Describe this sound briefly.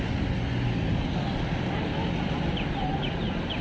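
Busy city street ambience: a steady wash of crowd and traffic noise.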